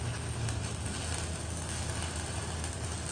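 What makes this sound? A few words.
arc welder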